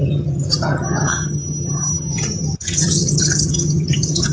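Cultured cream sloshing and dripping in a metal pan as it is swirled round by hand, churning it into butter, over a steady low hum. The sound cuts out for a moment about three seconds in.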